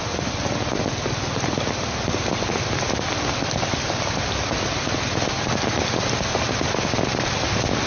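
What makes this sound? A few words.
rain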